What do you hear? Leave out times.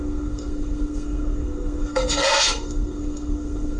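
Plastic slotted spatula scraping fish fillets out of a frying pan and onto a plate of rice.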